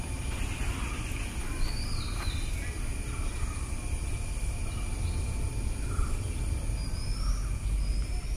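Outdoor ambience: a steady low rumble with indistinct murmuring voices and a few short, high chirping whistles about two seconds in and again near the end.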